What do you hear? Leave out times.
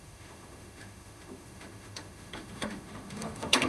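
Scattered small metallic clicks and taps from a Triumph Spitfire Mk3 door striker plate and its new bolts being handled and started by hand against the door pillar.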